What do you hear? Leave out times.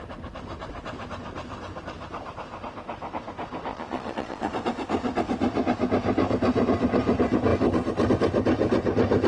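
3 ft gauge steam tank locomotive chuffing in rapid, regular exhaust beats as it hauls a train past.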